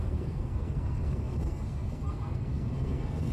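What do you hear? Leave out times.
Steady road and engine rumble of a moving car, heard from inside the cabin.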